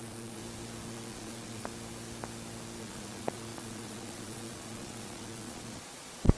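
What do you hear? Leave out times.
Steady electrical hum and hiss on the recording, with no speech.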